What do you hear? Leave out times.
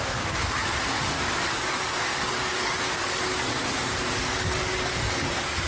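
Steady rush of running water at a water park, an even hiss with no break.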